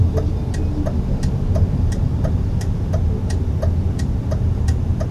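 A car's turn-signal indicator clicking steadily, about three ticks a second, over the low hum of the engine and tyres inside the cabin.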